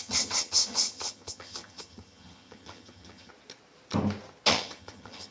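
Small plastic Lego pieces being handled: a quick run of light clicks and rattles over the first second and a half, a few faint ticks, then two louder rubbing knocks a little past four seconds in.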